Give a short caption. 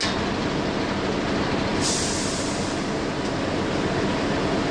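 Heavy diesel truck engine running steadily at idle.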